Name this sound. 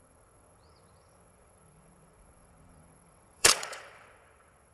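rifle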